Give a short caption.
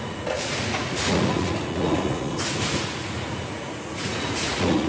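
Hot-forging machinery in a bearing-ring forge, presses and a ring-rolling mill working red-hot steel rings, running as a steady clatter. Sharp bangs and hisses come through it at uneven intervals, about a dozen, often in quick pairs.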